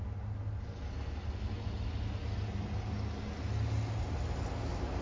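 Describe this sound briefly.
Inside a moving car's cabin: a steady low engine hum under a hiss of tyre and road noise.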